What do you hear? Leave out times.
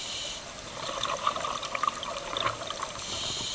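A scuba diver breathing through a regulator: a hissing inhale alternating with a gurgling rush of exhaled bubbles, about six slow breaths.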